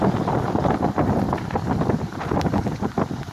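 Wind buffeting the microphone in uneven gusts, a rumbling rush with irregular bursts.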